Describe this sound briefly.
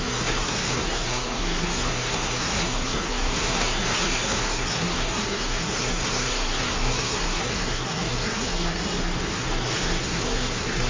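Steady rush of churning water and wind along the side of a moving ferry, with a low, even engine hum underneath.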